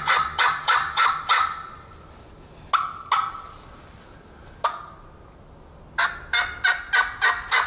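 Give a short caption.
Diaphragm turkey mouth call (Venom bat-wing cut, latex reeds) run as a hen turkey: five runs of rapid yelps.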